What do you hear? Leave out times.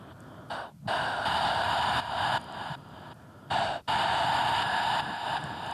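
Amplified breathing.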